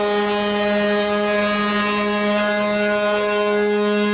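A large passenger ferry's whistle sounding one long, steady, low blast.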